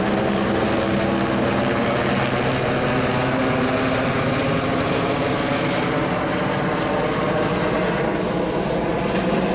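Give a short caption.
Helicopter overhead, the steady, loud sound of its rotating blades and engine.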